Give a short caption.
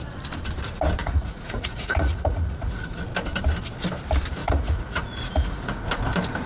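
Irregular knocks and clicks of metal and plastic as the stock battery and its wiring are wiggled and worked loose inside the electric mini bike's metal battery compartment.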